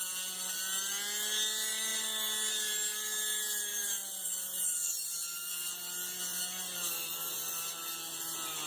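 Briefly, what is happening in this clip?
Dremel rotary tool on a flex shaft, running steadily with a high whine and a grinding hiss as its cutter bit eats into a port of a Husqvarna 372 XP chainsaw cylinder. Its pitch sags a little now and then under load as the bit works through the top of the port, the hard first cut.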